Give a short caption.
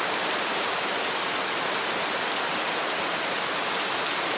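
Steady rain: an even, unbroken hiss that holds the same level throughout.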